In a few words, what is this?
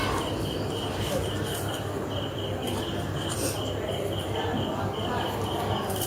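cricket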